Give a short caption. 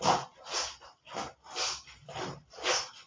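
Wet clothes being scrubbed by hand in a plastic basin of soapy water.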